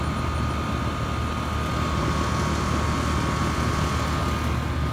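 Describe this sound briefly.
Steady rainfall hiss over a continuous low drone and a thin steady high whine, with no sudden claps.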